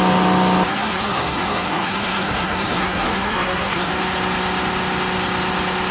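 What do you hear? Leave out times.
Kaman K-MAX helicopter with its intermeshing rotors turning.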